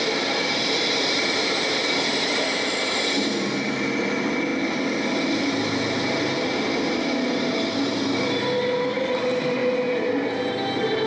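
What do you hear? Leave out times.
The routine's soundtrack playing over the hall's speakers: a steady, rumbling, train-like mechanical sound with no clear beat.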